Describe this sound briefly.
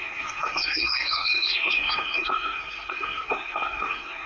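Light rain dripping, scattered soft taps, over a steady high tone.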